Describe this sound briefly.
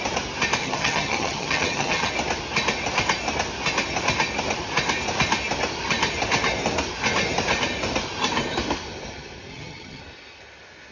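Electric-hauled Tejas Rajdhani express passing close by at speed.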